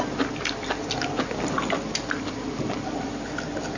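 Close-up wet chewing and lip-smacking of a person eating raw beef liver with fresh herbs: a steady scatter of small clicks and squelches from the mouth.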